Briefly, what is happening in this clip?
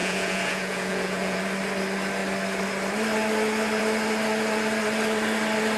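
Electric blender pureeing cut-up mango.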